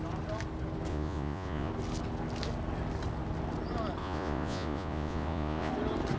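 Busy outdoor ambience: indistinct background voices, a steady low hum that fades out about halfway through, and scattered light clicks and knocks over a low rumbling background.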